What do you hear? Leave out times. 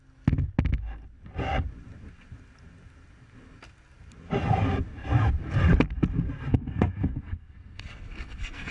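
Sea water rushing and sloshing over a GoPro's waterproof housing as it moves through the water, with scattered sharp knocks against the housing.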